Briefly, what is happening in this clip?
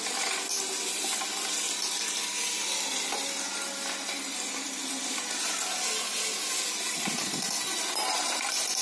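Drive motors of a small line-following robot whirring steadily with a faint hum as it runs over tile.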